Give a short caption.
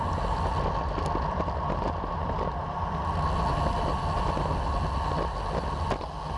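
Wind noise buffeting the microphone of a camera on a road bicycle riding in a racing bunch: a steady rush with a strong low rumble.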